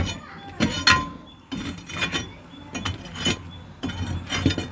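A metal bar chipping at a brick-and-mortar wall: an irregular series of sharp metallic clinks, about eight strikes, each with a short ring.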